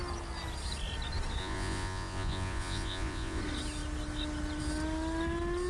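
Electric motor and propeller of a Ranger EX model plane, heard far off as a steady hum that drops in pitch about half a second in and climbs again near the end as the autopilot changes throttle during return-to-home. Wind rumbles on the microphone, with small bird or insect chirps.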